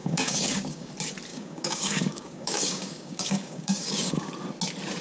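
Metal tongs stirring and tossing food in a stainless steel mixing bowl: irregular clinks and scrapes of metal on metal as the pieces are coated with sauce.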